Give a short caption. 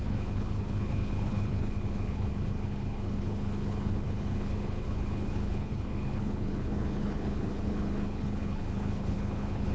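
Small helicopter's engine and rotor heard from inside the cockpit: a steady loud drone with a fast, even rotor beat and a thin, steady high whine over it.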